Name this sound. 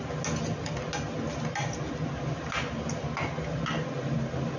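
spoon in pan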